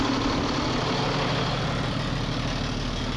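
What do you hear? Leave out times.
Cummins diesel engine in a 2003 Sterling dump truck idling.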